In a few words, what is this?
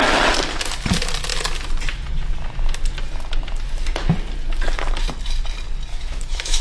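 soil pouring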